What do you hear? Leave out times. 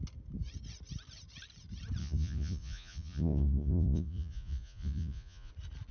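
A machete blade scraped back and forth across a stone in repeated strokes: the blade being sharpened on a rock.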